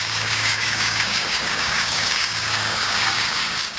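Steady hiss of a water jet spraying dirt out of the pleats of a pool cartridge filter, over a low steady hum. It cuts off suddenly at the end.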